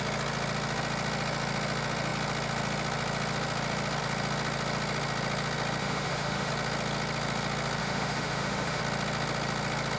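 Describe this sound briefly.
Engine running steadily at a constant speed with an even low throb, powering a pump that drives water out through a large pipe.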